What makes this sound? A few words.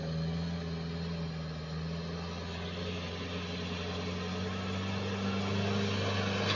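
dump truck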